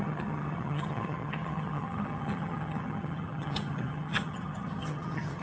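Crispy fried chicken being bitten and chewed, with scattered sharp crackles and clicks over a low steady room background.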